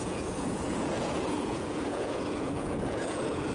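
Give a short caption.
Double-stack intermodal freight cars rolling past at speed: a steady rumble and clatter of steel wheels over the rails, with brief high-pitched wheel squeals now and then.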